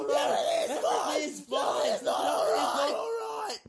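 A dense wall of many overlapping voices singing and chanting at once, layered vocal takes piled on top of each other. It cuts off suddenly just before the end, with a short low thud at the cut.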